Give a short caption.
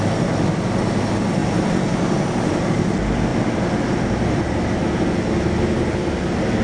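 Industrial wood-sawing machine running steadily, its blades and feed rollers working timber, with a dense, even mechanical noise throughout.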